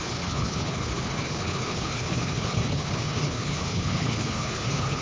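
Harley-Davidson Sportster Iron 883's air-cooled 883 cc V-twin idling steadily.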